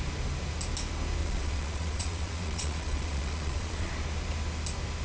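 Four sharp computer mouse clicks a second or so apart, over a faint low steady hum.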